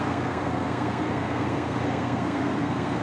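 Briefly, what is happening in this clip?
Diesel engines of parked fire trucks idling, a steady low rumble with a constant hum.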